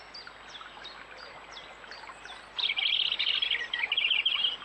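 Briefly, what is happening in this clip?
Shallow stream running, with small birds calling and singing over it.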